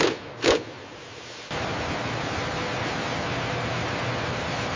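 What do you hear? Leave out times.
Two short bursts of a handheld power wrench tightening a bolt on a fuselage ring.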